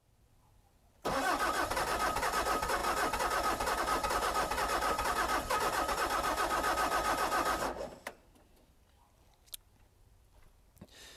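Bobcat S590 skid-steer's Doosan D24 2.4-litre four-cylinder diesel cranking on a cold start, a fast, even pulsing that begins about a second in, runs for about seven seconds and then cuts off. This engine is extremely hard to start when cold. Two faint clicks follow.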